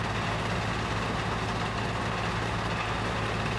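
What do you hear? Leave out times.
A Powerscreen Chieftain 1700 mobile screening plant running steadily: its diesel engine hums at an even pitch, and conveyors and screen carry and drop sand and gravel.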